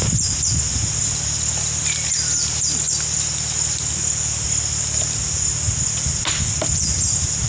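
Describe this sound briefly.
A pair of bullocks pulling a wooden plough through dry soil: scattered soft knocks and thuds, heard over a steady high insect drone with short chirps on top of it.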